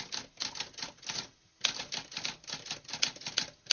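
Typewriter keys struck in quick succession, a rapid clatter of clicks that pauses briefly about one and a half seconds in, then resumes with a sharp strike and carries on typing.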